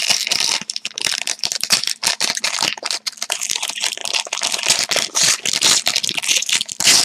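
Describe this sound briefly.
Foil wrapper of a hockey card pack crinkling and tearing as it is opened by hand, with the cards rustling as they are pulled out.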